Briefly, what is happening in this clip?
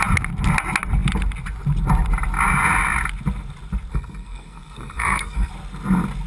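Water rushing and splashing along the hull of a Laser 4000 sailing dinghy under way, with wind buffeting the microphone.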